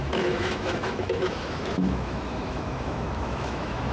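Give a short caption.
Plastic air filter housing of a Kia Rio being handled: a few light clicks and knocks as the lid is held up and the old panel air filter is pulled out.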